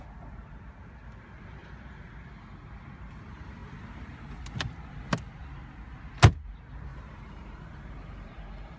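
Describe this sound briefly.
Low steady hum inside a 2015 Chevrolet Cruze's cabin, with a scattering of sharp clicks from its dashboard and mirror buttons being pressed.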